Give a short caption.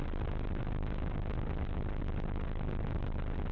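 The RC plane's motor and propeller running steadily with wind rush, picked up by the onboard camera's microphone. Loud and unbroken, with a steady low hum under the noise.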